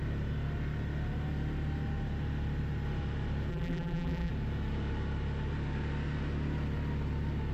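Quad (ATV) engine running steadily while riding a mountain track, fading out near the end.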